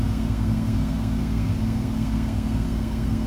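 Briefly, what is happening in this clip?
A steady low mechanical hum with a constant pitch, unchanging throughout.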